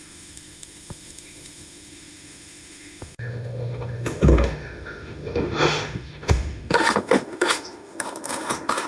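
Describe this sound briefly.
Kitchen handling sounds of a frying pan and spatula.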